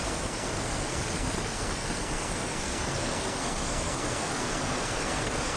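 Waterfall: water pouring down a rock face and splashing below, a steady, loud rush.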